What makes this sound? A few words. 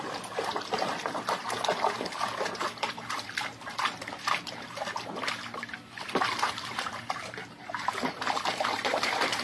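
dog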